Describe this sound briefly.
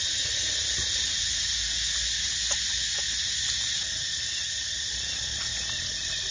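Steady high-pitched drone of a forest insect chorus, unchanging throughout, with a few small clicks from hands handling food.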